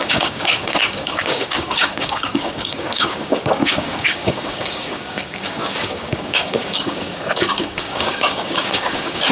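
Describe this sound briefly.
Close-miked chewing and mouth sounds of people eating soft cream-filled donuts: irregular small wet clicks and smacks as they bite and chew.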